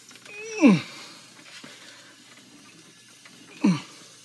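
Two short squeals that drop sharply in pitch, one about a second in and one near the end, from the water-pressurised drain bladder rig as its pressure is lowered and it is dragged through the sewer pipe, over a faint steady hiss of water.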